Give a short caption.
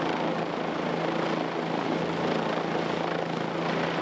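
Helicopter hovering close overhead with a sling load attached.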